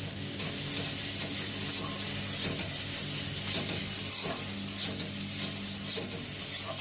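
A metal spatula stirs and scrapes a frying masala with green peas around an aluminium kadai, with irregular scrapes and clinks against the pan over a steady sizzle of the spice paste frying in oil.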